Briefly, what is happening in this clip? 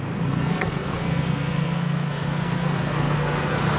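Street traffic noise with a vehicle engine running.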